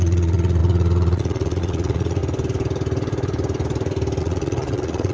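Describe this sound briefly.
Motorized outrigger boat's engine running steadily under way.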